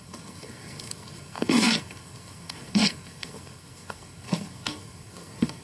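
Handling sounds of a plastic Rainbow Loom and its rubber bands: fingers and nails clicking and scraping on the clear pegs as bands are stretched on. There are about six short ticks and scrapes, the loudest a brief scrape about two seconds in.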